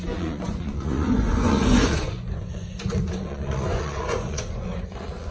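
Bifold closet door being pulled open, a scraping rumble along its track that peaks about one and a half seconds in, followed by a few light clicks and knocks.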